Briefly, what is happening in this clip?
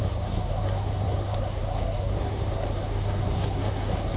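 Washing machine droning with a low hum that swells and fades slowly, layered with the steady rush of a running shower and faint ticks of rain.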